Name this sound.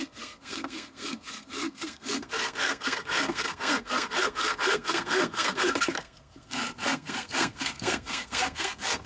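bow saw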